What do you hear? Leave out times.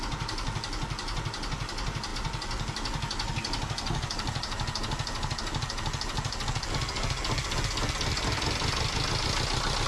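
Small inboard marine diesel engine running with a fast, even knocking rhythm, just after its fuel line has been primed and the lift pump refitted with new gaskets.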